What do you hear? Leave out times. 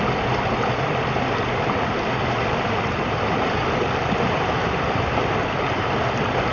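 Shallow river water running fast over a stony bed: a steady rushing and babbling.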